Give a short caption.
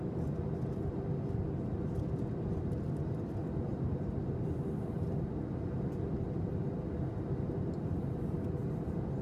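Airbus A321 cabin noise in flight, heard from a seat over the wing: a steady low drone of engines and airflow that does not change.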